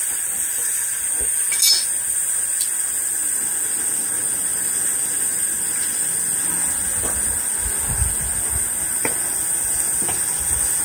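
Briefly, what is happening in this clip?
Steady hiss of compressed air driving the blowtorch that heats the head of a big single-cylinder Fairbanks Morse engine before starting.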